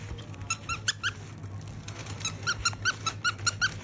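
A baby toy's squeaker squeezed over and over, giving short, high squeaks about four or five a second in runs with pauses between them.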